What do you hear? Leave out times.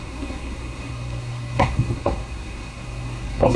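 Multimeter test probes tapping and scraping against the terminals and metal chassis of an old power supply: several small, sharp clicks.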